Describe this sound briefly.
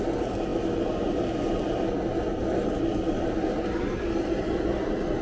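Handheld kitchen blowtorch burning with a steady rushing noise as its flame sears fish fillets, crisping the skin.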